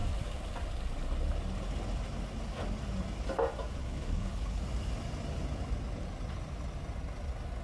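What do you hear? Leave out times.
Heavy diesel earthmoving machinery working: a deep, steady engine rumble, broken by a few sharp knocks.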